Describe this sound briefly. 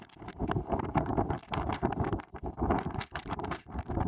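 Irregular rustling and scraping noise close to the microphone, rising and falling in uneven bursts.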